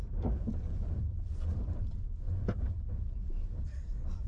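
Low rumble in the cabin of a 2024 Subaru Crosstrek Sport creeping down a steep, rutted dirt trail on hill descent control, with scattered knocks and clunks, the plainest nearly two and a half seconds in.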